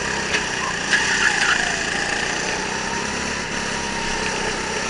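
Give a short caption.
Go-kart engine running under the onboard camera, its pitch rising and falling as the kart speeds up and slows through the corners, over a steady rushing noise. Louder hissy surges come and go a few times.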